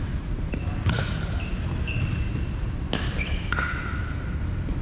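Pickleball rally: sharp pops of paddles hitting the hollow plastic ball and the ball bouncing on the gym floor, about five in all, each with a brief ringing tone after it, over a steady low rumble.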